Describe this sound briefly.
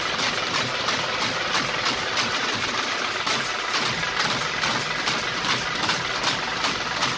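Tamate drum troupe playing: big bass drums beaten with sticks together with tamate frame drums, a loud, fast, steady beat.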